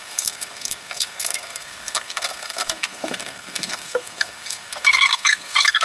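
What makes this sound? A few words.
headlamp parts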